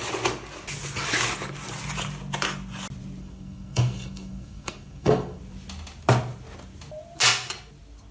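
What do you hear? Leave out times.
Hands unpacking a cardboard shipping box.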